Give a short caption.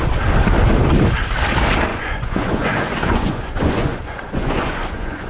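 Wind buffeting the microphone of a skier's camera during a downhill run, with skis hissing on the snow, the swishes swelling and fading.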